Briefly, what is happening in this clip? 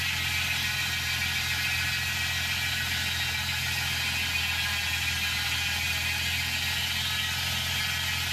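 A 36-inch circular sawmill running steadily, with a constant low hum from its drive and a high whir from the spinning blade.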